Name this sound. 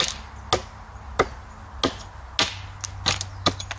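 hatchet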